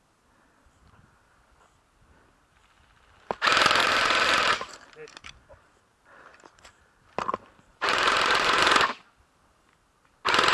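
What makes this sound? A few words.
airsoft gun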